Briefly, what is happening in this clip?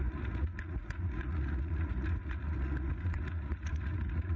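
Steady, loud low rumble of road vibration and wind picked up by a GoPro Hero 2 mounted on a bicycle's seat post while riding on asphalt.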